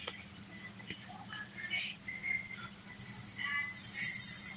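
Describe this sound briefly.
Steady background noise: a continuous high-pitched whine over a low hum.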